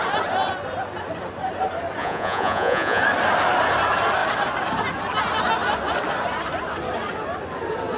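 Many voices chattering and laughing at once, a continuous mix of crowd chatter and laughter.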